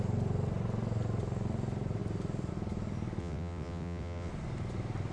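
A motor vehicle engine running steadily, a low, evenly pulsing rumble with no revving.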